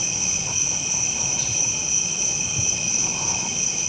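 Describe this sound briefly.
Steady high-pitched chorus of night insects, over a faint low hum.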